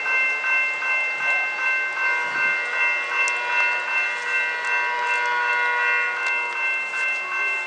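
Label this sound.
crossing bell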